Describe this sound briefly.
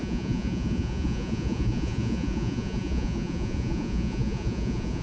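Aircraft cabin noise on approach: the engines and airflow make a steady low rumble, with a faint steady whine above it.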